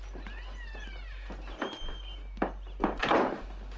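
Footsteps and a door as people come in from outside, with thuds about three seconds in. There are a few high falling squeaks in the first second.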